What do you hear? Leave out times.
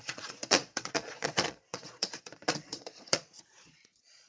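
Handling noise: after a brief pause, a run of knocks and clatters as bats and toy guns are shifted about inside a storage box.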